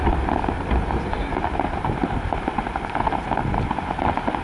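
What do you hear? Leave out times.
Aerial fireworks.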